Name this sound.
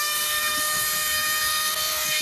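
die grinder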